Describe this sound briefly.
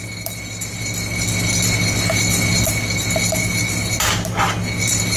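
Coffee beans rattling and clinking inside a handheld ceramic roaster as it is swirled over a gas burner, in the development stage of the roast. Small clicks come steadily.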